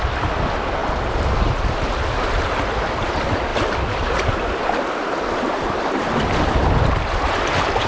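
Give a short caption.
Rushing, rippling water of a small river rapid around a kayak, with many quick small splashes.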